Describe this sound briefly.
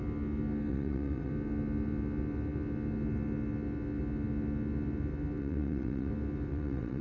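Cabin noise of an Airbus A320-family jetliner in flight: a steady low rush of engine noise and airflow with several steady hum tones.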